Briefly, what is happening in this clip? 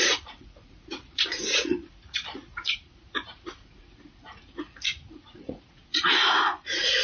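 Close-miked mouth sounds of a person eating: wet chewing and small lip-smacking clicks, with a few louder breathy bursts.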